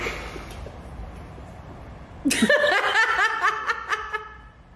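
A woman bursting into loud, high-pitched laughter about halfway through, a quick run of ha-ha pulses that trails off, after a quiet pause.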